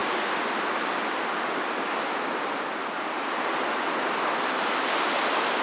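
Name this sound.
ocean waves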